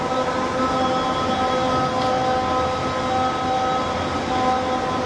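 A steady droning hum over a hiss, holding one pitch throughout, with its tones briefly dropping out a couple of times.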